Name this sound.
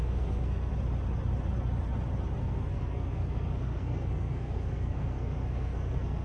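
truck engine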